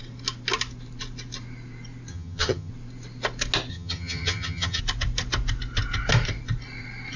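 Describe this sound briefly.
Plastic clicks and taps as a new EVAP vent valve solenoid is pushed and slid into place on the charcoal canister.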